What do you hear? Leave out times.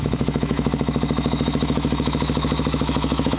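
Suzuki DR-Z400SM single-cylinder four-stroke engine running through an MRD aftermarket exhaust. It idles steadily.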